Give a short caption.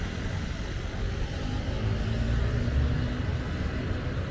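Steady low rumble of road traffic: a motor vehicle running.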